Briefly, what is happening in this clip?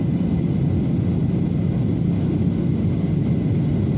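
Steady cabin drone of a Boeing 737 airliner heard from a window seat beside the wing: jet engine and airflow noise with a steady low hum, while the aircraft descends toward landing.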